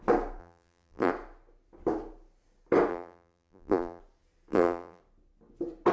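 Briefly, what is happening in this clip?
Footsteps climbing hollow wooden stairs.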